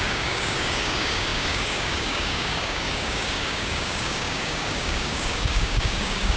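Steady outdoor background hiss in woodland, with a few low bumps about five and a half to six and a half seconds in.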